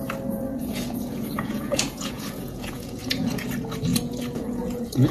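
A person chewing and biting fried food and rice eaten by hand, with faint scattered small clicks and crunches.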